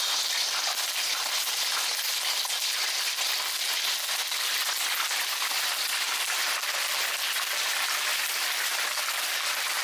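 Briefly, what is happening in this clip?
Croaker frying in hot oil in a wok.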